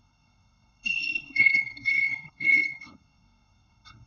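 A whistled call of four short, clear notes starting about a second in: one higher note, then three lower notes of the same pitch repeated evenly.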